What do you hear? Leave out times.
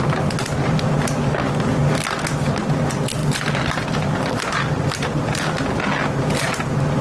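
Cooked king crab being broken apart by hand: a long run of irregular sharp cracks and snaps of shell as legs and joints are pulled off, and pieces clicking on an aluminium tray, over a steady low hum.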